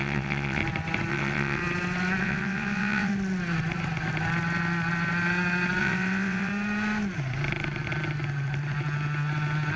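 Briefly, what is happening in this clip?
Racing kart's two-stroke engine at full throttle, heard onboard. Its pitch climbs steadily along each straight and drops sharply several times as the kart slows for corners.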